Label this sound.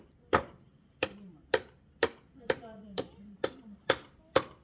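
woodworking tool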